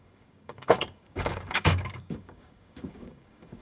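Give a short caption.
A few heavy boot steps thud on wooden porch boards.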